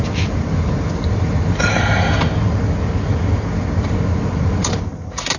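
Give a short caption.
Steady low hum inside a 2013 Ford Escape with the ignition on and the engine not running.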